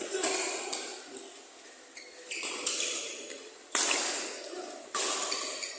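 Badminton rally: rackets strike the shuttlecock about six times, each a sharp ping that echoes in a large hall. The two loudest hits come in the second half.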